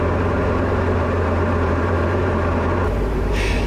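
A Diamond DA40's piston engine and propeller droning steadily, heard inside the closed cockpit. The tone of the drone shifts about three seconds in.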